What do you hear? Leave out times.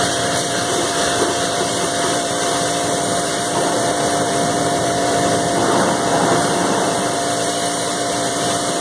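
Stihl RE 109 electric pressure washer running steadily, its motor-driven pump making a constant hum while the high-pressure jet hisses onto a car.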